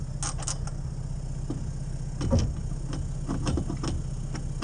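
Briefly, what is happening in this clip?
Toyota Land Cruiser's engine idling steadily.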